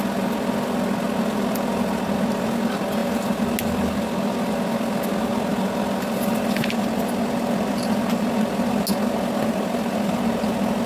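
Plastic Lego bricks clicking as they are handled and pressed together: a few sharp, separate clicks, over a steady low background hum.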